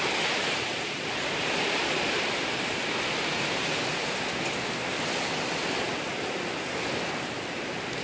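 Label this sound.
rain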